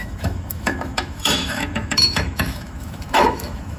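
Scattered sharp metallic clicks and clinks as long needle-nose pliers work a spring clip onto a Ram 1500's rear parking brake shoes; the loudest click comes about one and a half seconds in.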